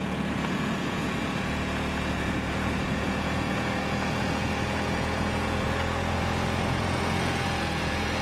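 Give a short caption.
A vehicle's engine running steadily as it drives slowly, a constant even hum that hardly changes pitch.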